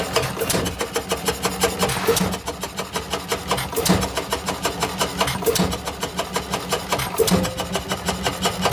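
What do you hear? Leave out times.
Madison single-cylinder stationary engine running.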